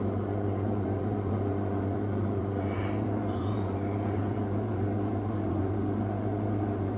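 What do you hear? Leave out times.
Asko 12605 front-loading washing machine running with a steady, unchanging hum.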